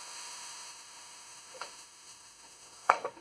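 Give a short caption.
Dosa batter sizzling softly on a hot oiled pan.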